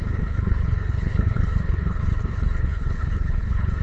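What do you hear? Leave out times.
Motorcycle engine running steadily while the bike is ridden slowly over a rough dirt road.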